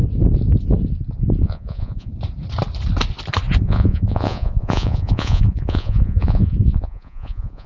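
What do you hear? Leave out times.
Hoofbeats of two ponies cantering and trotting loose on wet, muddy sand.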